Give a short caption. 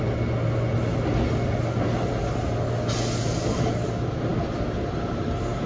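Busan Subway Line 1 train running along elevated track, heard from inside the front of the train: steady running noise with a strong low hum and faint high tones.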